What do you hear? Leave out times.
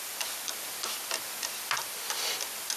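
A screwdriver turning the retaining screw inside an AR-15 pistol grip.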